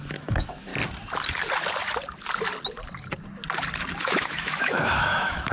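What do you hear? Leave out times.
A hooked fish splashing at the water's surface as it is reeled up beside the boat, with many small clicks and knocks from the baitcasting reel and rod handling.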